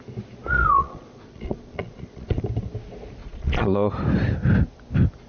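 Microphone being handled during a sound check: a short falling whistle-like tone about half a second in, then a few light clicks and taps on the mic, before a man's voice says "Hello?".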